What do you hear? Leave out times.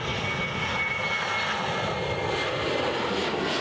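Boeing 737 jet engines at takeoff thrust as the airliner accelerates down the runway.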